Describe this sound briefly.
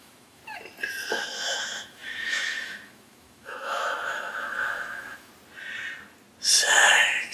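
A man's heavy, breathy gasps and sighs, about six in a row with short pauses between them.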